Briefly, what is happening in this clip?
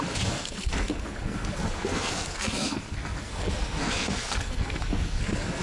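Wind rumbling on the microphone, with irregular rustles and knocks from outdoor handling.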